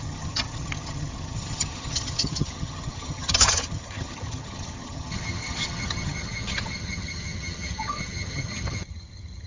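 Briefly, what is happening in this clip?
Meat sizzling on the wire grate of a charcoal grill, with sharp clicks of metal tongs on the grate as the slices are turned.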